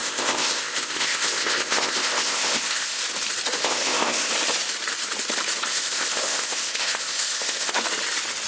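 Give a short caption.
Mountain bike tyres rolling fast through a deep layer of dry fallen leaves: a steady crunching and crackling with many sharp clicks.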